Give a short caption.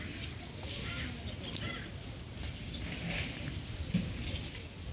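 Birds calling.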